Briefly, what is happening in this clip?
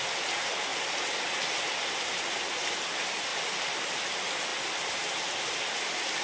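Steady rain falling on wet courtyard tiles and potted plants: an even hiss of drops hitting the surfaces.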